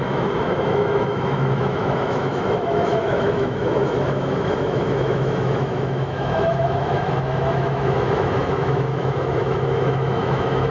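Los Angeles Metro light rail train moving along a subway station platform, a steady low running hum with brief motor whines twice.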